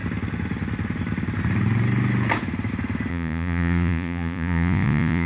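Quad bike (ATV) engines running in the water, the throttle opened up twice so the engine note swells and falls back, with one sharp click just under two and a half seconds in.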